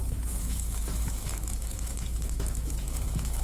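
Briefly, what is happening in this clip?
Chopped onion sizzling in a steel frying pan on a gas-canister camping stove.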